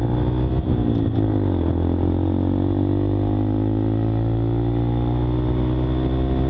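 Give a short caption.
Honda Monkey 125's single-cylinder four-stroke engine running under way, its pitch rising and falling over and over as the revs change.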